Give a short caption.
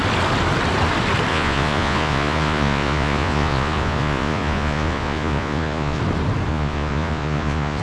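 Shallow river flowing over stones and riffles: a steady rushing of water.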